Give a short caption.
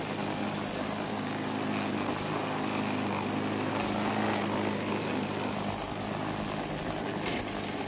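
Bolens mulching push mower's Briggs & Stratton single-cylinder engine running steadily under load while cutting grass, with a few brief clicks over the engine noise.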